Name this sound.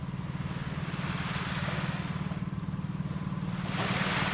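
ocean waves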